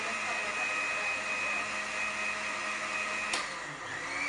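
Electric blender motor running steadily, blending a strawberry milkshake of milk, strawberries and sugar. About three and a half seconds in there is a click, and the motor's pitch dips and then rises back up.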